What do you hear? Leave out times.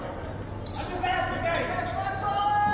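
A basketball bouncing on a hardwood gym floor, with voices echoing in a large gymnasium.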